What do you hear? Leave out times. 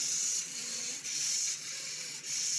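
Forceful breathing through the nose.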